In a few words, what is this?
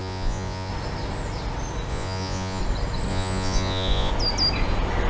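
locomotive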